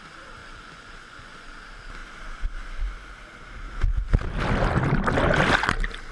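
Rushing water of a canyon waterfall pool. Then a sudden loud splash about four seconds in as a canyoner jumps feet-first into the pool, followed by about two seconds of churning water as the helmet camera goes under.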